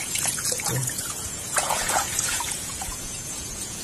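River water trickling and splashing off a wet fishing net as it is hauled up out of the water, with a few louder splashes about two seconds in.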